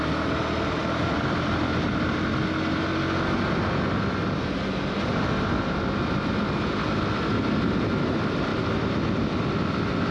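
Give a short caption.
Sport motorcycle riding at speed, heard on board: a steady rush of wind over a running engine.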